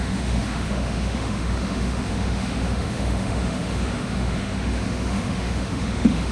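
Hot spring water flowing continuously into a tiled indoor bath, a steady wash of running water in the echoing bathhouse over a low rumble, with one brief tap near the end.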